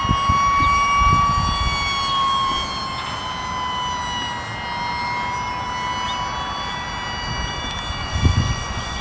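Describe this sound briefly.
Radio-controlled model airplane's motor and propeller whining steadily overhead, its pitch drifting slowly up and down as the plane flies.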